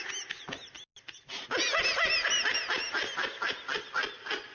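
High-pitched laughter: a quick string of short, repeated laughs, softer at first with a short break just over a second in, then a louder run.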